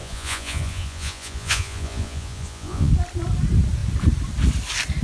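Footsteps on sand and rock with a few sharp clicks, over irregular low rumbling on the microphone that is strongest in the second half. A faint voice is heard briefly at the very start.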